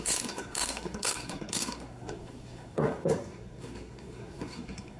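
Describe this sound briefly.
Hand socket ratchet clicking in two short runs of quick clicks as it backs out the bolts holding a tiller's tine guard to the transmission housing.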